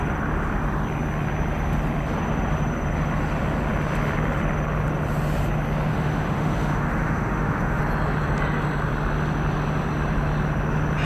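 Steady low hum of construction-site machinery under an even wash of noise, with no change through the stretch.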